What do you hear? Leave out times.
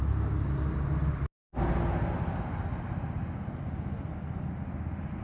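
A steady, low engine drone with a constant hum.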